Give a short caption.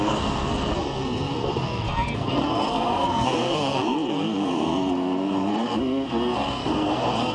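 Off-road dirt bike engine ridden hard, its revs rising and falling again and again as the rider accelerates and shifts across rough grass.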